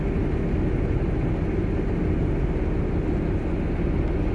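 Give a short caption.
Volvo B7TL double-decker bus under way, heard from inside: a low engine drone with a steady whine over it from the whiny ZF automatic gearbox and the 'hoover' noise.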